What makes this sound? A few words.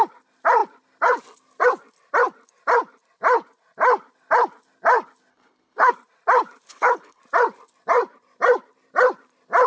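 dog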